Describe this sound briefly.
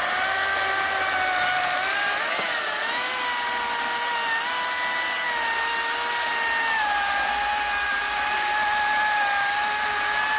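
Cordless electric chainsaw cutting crosswise through a log. Its whine is steady.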